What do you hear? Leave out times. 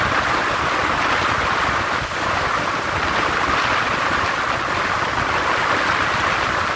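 Steady rush of wind on the microphone, held out of the window of a moving passenger train, over the train's running noise.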